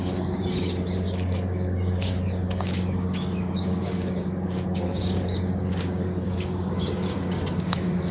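Small birds chirping repeatedly, short high calls scattered all through, over a steady low hum.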